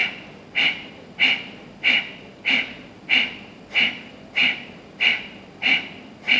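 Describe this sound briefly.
Kapalbhati pranayama breathing.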